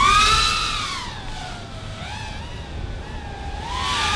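ViFly R130 small FPV racing quadcopter flying overhead, its brushless motors and propellers whining as the pitch swings up and down with throttle. Loudest about half a second in, then easing off and rising again near the end.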